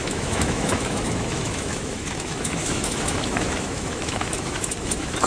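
Strong wind rushing against an ice-fishing tent, with faint scattered ticks.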